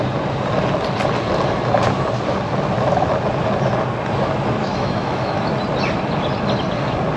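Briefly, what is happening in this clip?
Steady rumbling road and wind noise from riding a bicycle: tyres rolling on tarmac, with wind buffeting the microphone.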